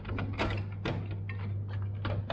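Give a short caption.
Irregular plastic and metal clicks, taps and clatter as a CPU heatsink with its fan and plastic air shroud is handled and seated over the processor in an open Dell Optiplex 3020 SFF case. A steady low hum runs underneath.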